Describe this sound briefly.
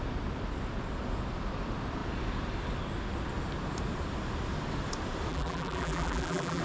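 Steady low rumble.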